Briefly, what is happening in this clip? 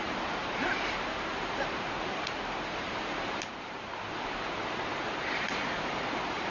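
Steady rushing of a river in a rocky gorge.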